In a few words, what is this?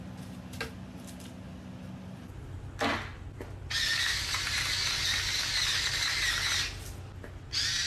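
pepper grinder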